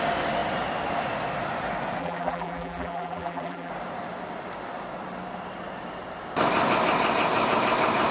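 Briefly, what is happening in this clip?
HST power car's Paxman VP185 V12 diesel engine passing and pulling away, fading, with a whine that falls in pitch.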